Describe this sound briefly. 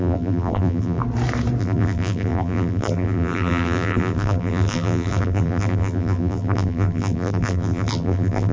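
Close-up eating of a Denny's Moon Over My Hammy sandwich (ham and egg on grilled sourdough): bites with a light crunch of toasted bread and wet chewing.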